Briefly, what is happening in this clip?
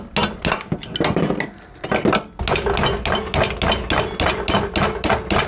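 Hammer tapping a spanner on a double-nutted stud to crack it loose from a turbo housing.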